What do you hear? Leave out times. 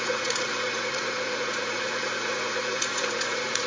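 Hot-air popcorn popper running with a steady fan hum.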